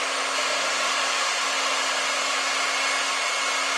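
An electric motor, such as a power tool's, running steadily at full speed with a high whine over a lower hum.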